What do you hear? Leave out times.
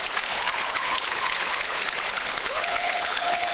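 Large arena crowd applauding and cheering, dense clapping throughout.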